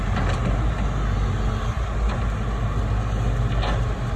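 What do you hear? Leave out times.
Heavy diesel earthmoving machinery running steadily.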